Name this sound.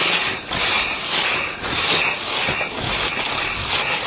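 hand saw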